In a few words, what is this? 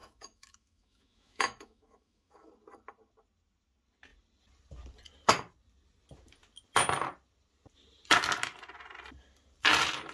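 drill press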